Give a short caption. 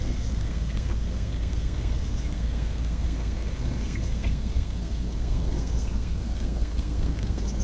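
Baitcasting reel in use while casting and retrieving a lure: faint small ticks of the reel being cranked.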